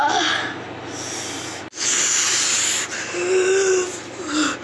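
A child breathing hard and gasping, with a long, loud breath out about two seconds in and a brief hummed moan just after it.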